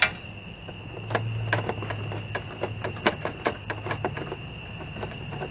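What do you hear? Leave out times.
Scattered short plastic clicks and taps as hands grip and shift a BMW E46 headlight unit in its mounting, over a steady high-pitched tone and a low hum.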